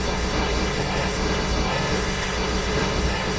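Steady electrical mains hum with a buzzing edge, unchanging throughout: the background hum of the sermon recording, heard while the preacher pauses.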